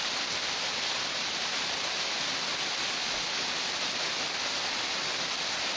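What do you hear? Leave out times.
A creek waterfall with a drop of about 20 feet, running high after days of heavy rain: a steady, unbroken rush of falling water.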